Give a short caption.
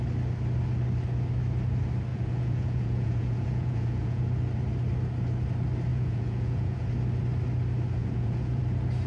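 Steady engine drone and road noise heard from inside a moving coach bus at highway speed, with a strong low hum.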